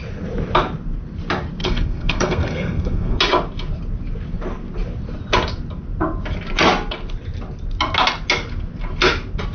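Metal wrench clicking and clinking against bolt heads and the engine casting of a snowblower engine as the bolts are worked loose by hand: irregular sharp clicks, a few of them louder knocks.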